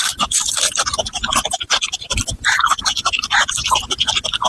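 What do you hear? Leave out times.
Dry garlic skins crackling and rustling as they are peeled off by hand, with crisp crunching bites and chewing of raw garlic cloves.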